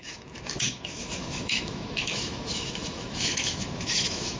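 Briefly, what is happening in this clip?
Scissors snipping through a molded egg-carton cup, which the crafter believes is grass fibre rather than plastic: many short, irregular snips with a few brief pauses.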